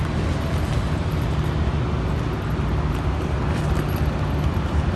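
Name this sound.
background noise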